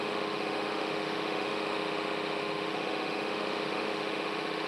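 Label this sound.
machine hum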